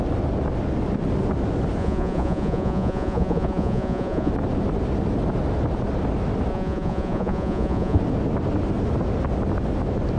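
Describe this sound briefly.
Speedboat running flat out: steady wind buffeting the microphone over the outboard motor's hum and the rush of water off the hull.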